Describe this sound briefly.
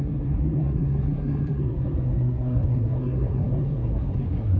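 Car engine and tyre rumble heard from inside the cabin at open-road speed, steady and low.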